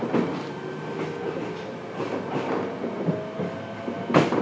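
Fukuoka City Subway 1000N series car running at speed, heard from inside: a steady rumble with a faint whine edging up in pitch. Wheels clack over rail joints in quick pairs, loudest near the end.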